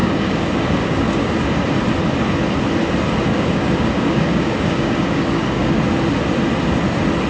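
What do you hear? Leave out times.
Steady cabin noise inside a jet airliner on the ground before takeoff, engines at idle: an even low rumble with faint steady whines above it.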